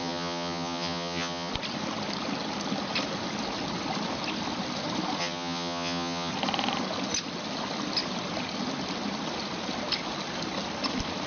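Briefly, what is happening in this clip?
Shallow rocky stream running and trickling steadily over stones, with scattered short sharp ticks.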